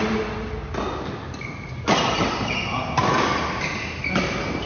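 Badminton rally: a shuttlecock struck hard by rackets about once a second, each sharp hit echoing in the hall.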